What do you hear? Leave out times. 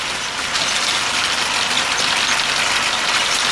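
Bakery dough-moulding machine running steadily, its rollers turning to roll cut pieces of dough into long baguette strands.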